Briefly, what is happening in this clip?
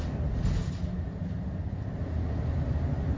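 Scania L94UB bus's rear-mounted diesel engine and ZF Ecomat automatic transmission running under way, heard from inside the passenger cabin as a steady drone.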